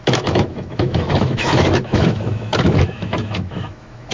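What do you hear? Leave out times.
VHS tape static and glitch noise: irregular bursts of crackling hiss and buzz with sharp clicks over a low hum.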